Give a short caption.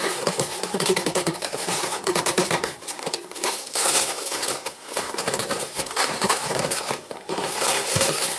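Hands bending and fitting thin XPS foam (Depron) sheets, the foam rubbing and crackling against itself in irregular bursts.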